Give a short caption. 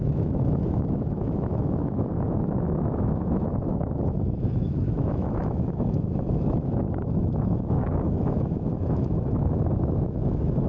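Steady rumble of wind buffeting the microphone on a moving motorcycle, mixed with the motorcycle's running noise as it rides along a dirt track.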